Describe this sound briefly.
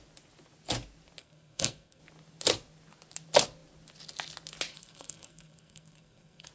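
Hands poking, stretching and folding clear slime mixed with makeup and glitter.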